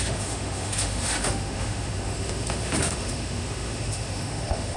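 Steady low hum of a rotating bread oven turning, with light scrapes as baked barbari loaves are lifted off its deck. Two sharp knocks near the end.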